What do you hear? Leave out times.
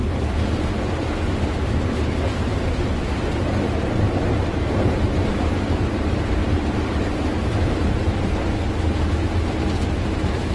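Heavy rain falling on a moving car's roof and windscreen, heard from inside the cabin over a steady low rumble of tyres and engine.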